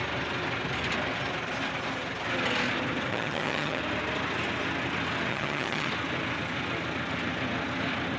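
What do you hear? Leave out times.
Tractor engine running steadily under way, heard from the driver's seat.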